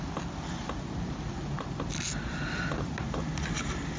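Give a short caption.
A small dentalium shell being filed with a nail file in quick back-and-forth strokes, a rubbing rasp that smooths the shell's end so it won't cut beading thread.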